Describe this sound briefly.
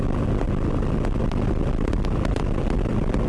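Engine and road noise from a moving vehicle in traffic.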